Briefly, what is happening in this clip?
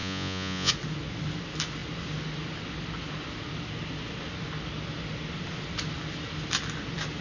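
Steady low background hum and hiss, broken by a few sharp clicks.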